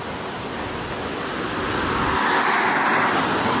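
A car passing on the road: tyre and road noise swelling steadily, loudest about three seconds in, then starting to fade.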